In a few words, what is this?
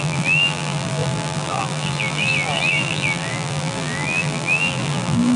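bird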